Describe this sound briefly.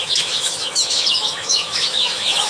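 A chorus of small birds chirping continuously.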